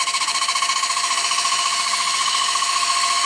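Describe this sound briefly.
CNC wood lathe running with a steady high whine from its motors.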